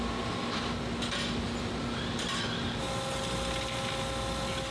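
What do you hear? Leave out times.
Factory machinery humming steadily, with scattered clanks and clinks of steel pliers parts.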